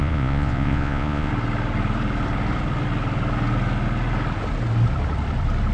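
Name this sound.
boat engine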